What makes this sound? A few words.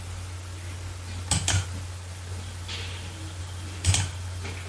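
computer mouse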